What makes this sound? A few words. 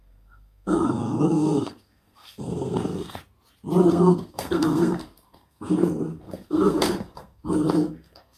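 dog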